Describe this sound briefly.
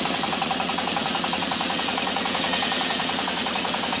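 Sawmill band saw running and ripping mahogany beams lengthwise, a loud steady rattling drone with a fast, even pulse.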